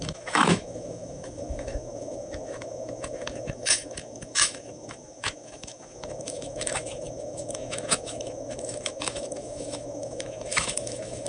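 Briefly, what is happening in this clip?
Glossy slime being kneaded and stretched by hand: scattered sticky clicks and crackles, with a few louder pops from air bubbles squeezed out.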